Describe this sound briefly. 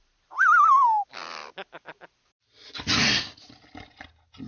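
Parrot calls.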